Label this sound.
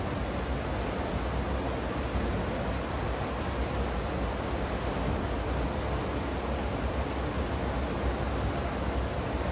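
fountain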